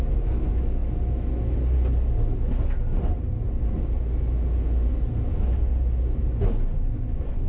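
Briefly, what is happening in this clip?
Hyundai crawler excavator's diesel engine running steadily under working load, heard from the operator's cab, with a few sharp knocks from boulders being lifted and moved in the bucket.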